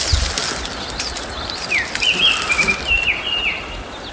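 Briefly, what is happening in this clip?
Turkey yelping.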